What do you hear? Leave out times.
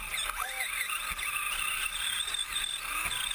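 Electric radio-controlled 2WD short course trucks racing: several motors and gearboxes whining, the pitch rising and falling again and again with the throttle.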